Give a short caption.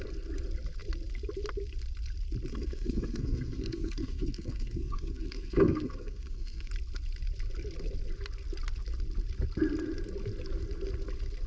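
Water sloshing and gurgling over a steady low rumble.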